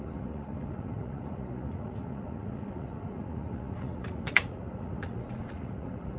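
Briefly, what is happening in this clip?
A cat licking its paw and washing its face: faint, irregular tongue clicks over a steady low background hum.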